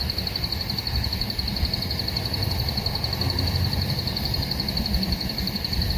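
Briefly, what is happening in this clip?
Evening insect chorus: a continuous, high, finely pulsing trill that holds one pitch throughout, over a low uneven rumble.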